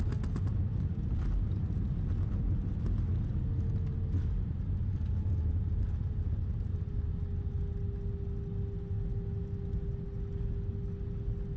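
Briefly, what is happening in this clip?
Jet airliner landing, heard from inside the cabin: a steady engine and airflow rumble with an engine tone that sinks slightly in pitch.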